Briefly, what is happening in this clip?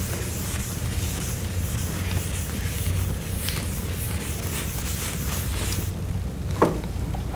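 Chalk writing on a blackboard, faint and scratchy, over a steady low room hum.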